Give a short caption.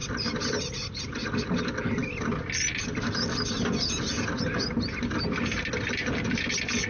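Degu calling: a long run of rapid high-pitched chirps and squeals.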